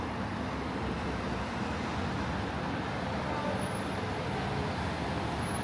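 Steady city street traffic noise, an even rumble of road vehicles with no single one standing out.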